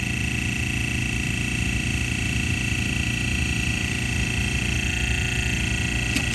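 Capstan motor of a Sony TC-K65 cassette deck running with a loud, steady whine after being freed from a jam; the owner judges the motor unhealthy and in need of replacement. It cuts off with a couple of clicks near the end.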